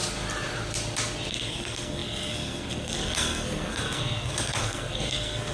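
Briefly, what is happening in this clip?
Scissors snipping open a foil chip packet.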